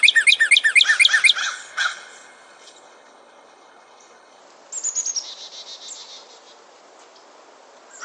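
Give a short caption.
A bird calling.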